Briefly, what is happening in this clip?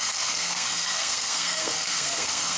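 Pork chops frying in oil in a skillet, a steady sizzle.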